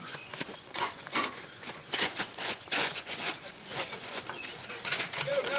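Wrestlers scuffling on grass, with indistinct shouting and a run of sharp knocks and thuds.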